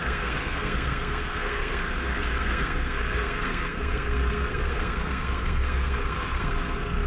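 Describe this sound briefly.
Motorcycle riding along a gravel road at a steady pace: the engine running evenly under a heavy, fluctuating rumble of wind on the helmet-mounted microphone.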